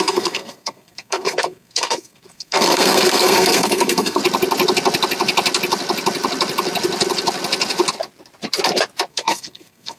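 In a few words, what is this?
sewing machine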